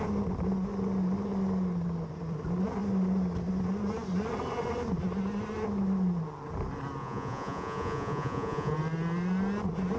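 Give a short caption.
Two-stroke engine of a 125 cc six-speed shifter kart at racing pace, its pitch climbing as it accelerates and falling off as it slows for corners, again and again through the lap.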